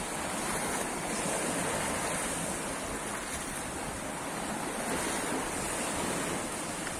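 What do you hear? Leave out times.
Sea waves washing against and over the edge of a concrete sea wall, breaking into foam.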